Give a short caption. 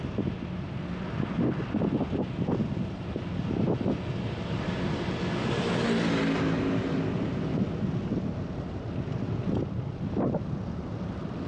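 Wind on the microphone of a moving bicycle, with scattered short knocks.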